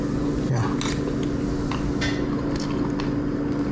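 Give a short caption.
A metal fork clinking and scraping against a ceramic plate as a piece of fish is cut and lifted, a few separate light clicks, over a steady low hum.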